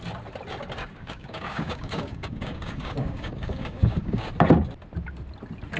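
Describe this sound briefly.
Steady wind and sea noise aboard a small wooden outrigger boat, with a few sharp knocks against the wooden hull.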